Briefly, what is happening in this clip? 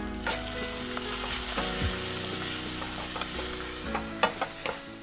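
Flaked milkfish frying in oil in a wok, sizzling, while a wooden spoon stirs it and taps against the pan now and then.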